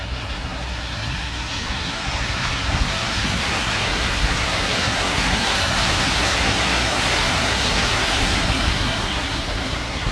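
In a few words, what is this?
dam spillway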